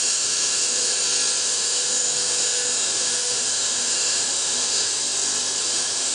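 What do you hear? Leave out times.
Power rock saw with a diamond blade cutting through an agate, a steady hissing grind.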